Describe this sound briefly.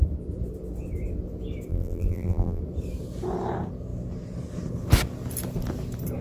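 Kitten making a few faint short chirps and a brief low meow, with scattered sharp clicks of handling.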